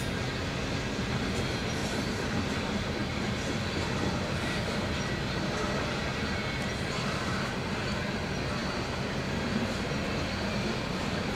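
Covered hopper cars of a freight grain train rolling past, a steady rumble and wheel-on-rail noise.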